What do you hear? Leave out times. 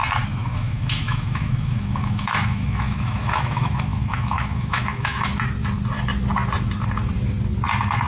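Scattered light clicks and taps of hands handling wires and plastic plug connectors against a plastic RC buggy chassis, over a steady low hum.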